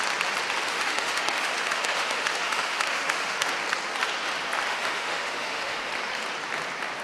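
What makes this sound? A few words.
crowd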